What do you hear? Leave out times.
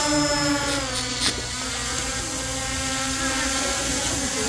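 H23 GPS quadcopter drone's motors and propellers whining steadily in flight.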